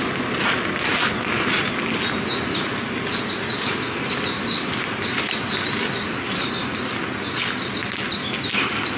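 Footsteps on a gravel path. A small bird sings a long, fast run of short high chirps from about one and a half seconds in until near the end.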